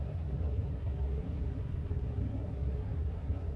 Veerweg, Bronkhorst, Netherlands - Kunstgemaal Aeroplane attacking Geese
Aeroplane, geese. Road and river traffic in distance
Zoom H1.